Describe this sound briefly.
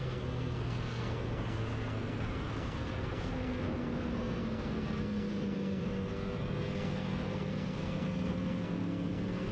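Sport motorcycle engine running under way, its note rising and falling with the throttle and gear changes, with steady wind rush over the helmet-camera microphone.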